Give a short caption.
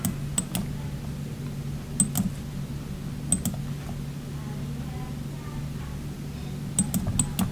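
Computer mouse and keyboard clicking.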